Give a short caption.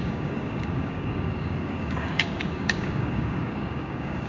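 Scattered short metallic clicks in small groups from a socket ratchet wrench working the cylinder-head bolts of a Thermo King engine, over a steady hum of workshop background.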